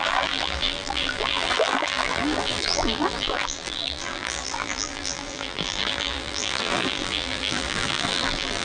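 Irregular splashing and sloshing in shallow water, in short uneven bursts.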